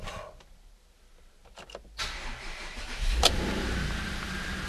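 Volkswagen Touareg's V8 petrol engine being started: the starter cranks from about two seconds in, the engine catches about a second later with a brief rev, then settles into a steady idle with no unusual noises. This is the first start after an oil and filter change.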